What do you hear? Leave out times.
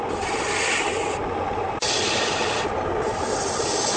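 Hand-held turning chisel cutting a spinning wooden blank on an electric wood lathe: a continuous rough scraping and shaving.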